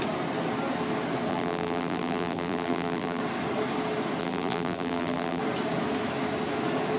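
Hot oil sizzling steadily in a cast-iron wok as fish deep-fries, with a few small pops scattered through it.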